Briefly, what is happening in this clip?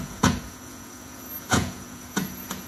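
Sharp clicks of the switches on a partly dismantled Sony CFS-1110S cassette radio being switched over to radio.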